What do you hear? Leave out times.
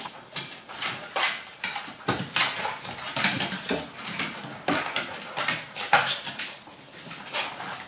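Dogs whimpering and whining, mixed with many short, sharp clicks and taps from their claws on the hardwood floor.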